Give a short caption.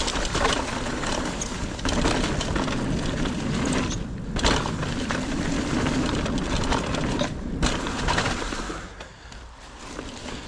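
Mountain bike riding over a dirt trail: knobby tyres rolling and crunching on the ground, with repeated knocks and rattles from the bike over bumps.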